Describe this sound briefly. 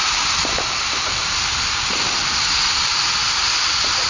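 Lesli Gold Conic 95-gram gold fountain firework burning with a loud, steady hiss of spraying sparks, without crackle.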